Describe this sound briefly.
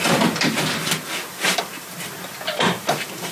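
Clicks and knocks from a DSM's clutch slave cylinder pushrod and release fork as the clutch pedal is worked.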